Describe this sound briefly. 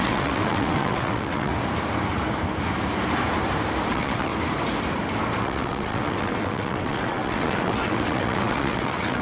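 Loaded railroad tank cars rolling past on a freight train: steady wheel-on-rail noise.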